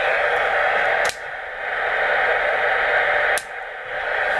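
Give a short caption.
Yaesu FT-857D receiver audio in upper sideband.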